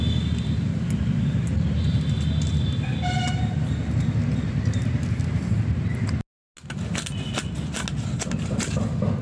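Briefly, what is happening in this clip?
A steady low rumble with scattered sharp clicks and cracks from crab shells being cut and cleaned by hand.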